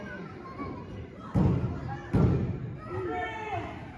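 Two heavy thumps on a wrestling ring mat, less than a second apart, with crowd voices and shouts in a large echoing gym.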